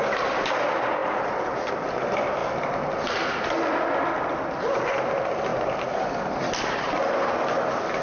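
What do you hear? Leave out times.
Skateboard wheels rolling steadily over a smooth, hard tiled floor, with a handful of sharp clacks as the board's tail and wheels strike the floor.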